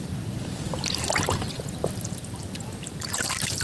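Shallow sea water sloshing and splashing in two short bursts, about a second in and near the end, as someone wades waist-deep.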